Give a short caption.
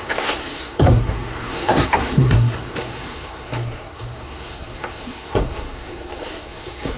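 Footsteps and rustling in a wooden shed: crunching and crackling over debris on the plank floor.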